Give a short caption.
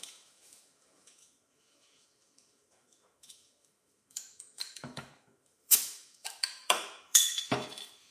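Foil rustling as it is picked off the top of a small glass beer bottle.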